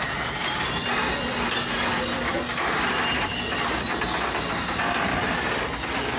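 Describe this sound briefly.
Norfolk & Western J Class 611 steam locomotive standing in steam, giving a steady hiss and mechanical running noise.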